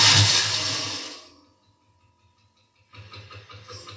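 Film soundtrack played through a TV: a loud rushing burst that fades away within about a second and a half, a pause of near silence, then a fainter, regular pulsing sound starting about three seconds in.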